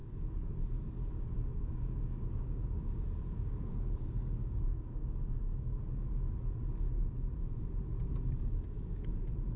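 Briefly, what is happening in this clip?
Steady low road and tyre rumble of a BMW 220d xDrive Gran Coupe driving on the highway at cruising speed.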